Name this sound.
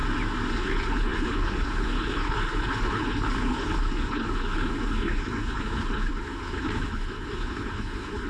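truck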